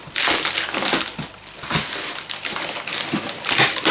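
Plastic wrapping crinkling and cardboard rustling as a heavily taped shipping box is pulled open: a run of uneven rustles and rips, the sharpest about half a second in and just before the end.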